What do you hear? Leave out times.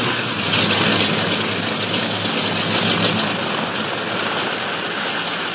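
Piston engines of a twin-engine light propeller plane running as it rolls and taxis on the ground.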